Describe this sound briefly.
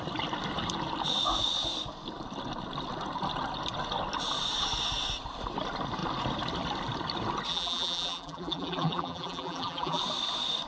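Scuba diver breathing through a regulator underwater.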